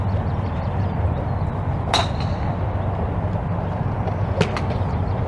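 A golf driver striking a ball off the tee about one and a half seconds in: a sharp crack with a brief ringing ping. A second, louder sharp crack follows about two and a half seconds later.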